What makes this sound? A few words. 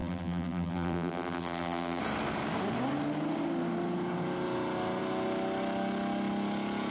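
race car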